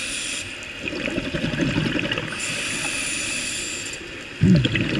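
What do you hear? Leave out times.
Scuba diver breathing through a regulator underwater.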